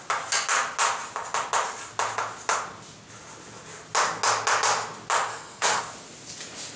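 Chalk writing on a chalkboard: a quick, irregular run of sharp taps and short scratches as letters are written, in two bursts with a pause of about a second between them.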